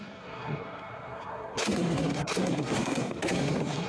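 Kord 12.7 mm heavy machine gun firing short bursts, each report ringing out in an echo. The loudest burst comes about two seconds in.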